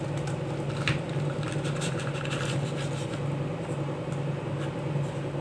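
Grated jaggery tipped from a plastic bowl into a pan of water, the granules falling with soft pattering and a few light taps, over a steady low hum.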